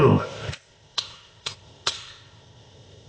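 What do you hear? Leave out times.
Light hammer taps on the metal parts of a Hutchens air sander, driving a part out of its housing.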